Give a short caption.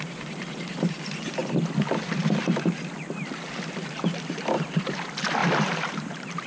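Water splashing and sloshing at a kayak hull, with irregular knocks and clicks, as a hooked bowfin is fought close to the boat.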